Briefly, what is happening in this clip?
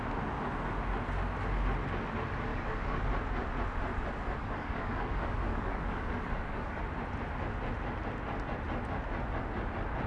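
Steam-hauled narrow-gauge heritage train, led by steam locomotive BLJ 5 THOR, approaching. Its running noise grows steadily louder.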